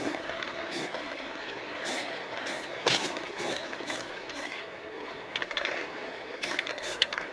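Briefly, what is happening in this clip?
Aerosol spray paint can hissing in many short bursts.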